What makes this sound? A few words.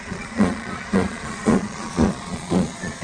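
steam locomotive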